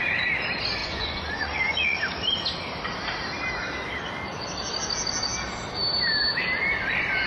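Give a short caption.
Several songbirds chirping and singing over a steady outdoor hiss of wind through grass.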